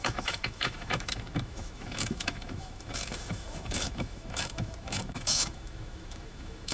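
Socket ratchet wrench with a 10 mm socket undoing a 10 mm bolt: sharp ratchet clicks and metal taps in uneven short runs.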